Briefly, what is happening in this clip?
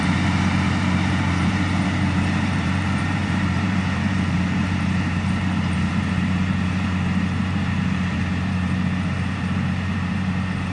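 Large farm tractor's diesel engine running steadily with a deep hum as it pulls a steel drag across loose clay.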